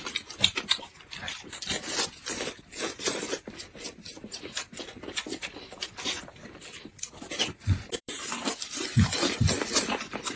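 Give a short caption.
Close-miked eating sounds: noodles being slurped and food chewed, a dense run of irregular wet smacks and clicks.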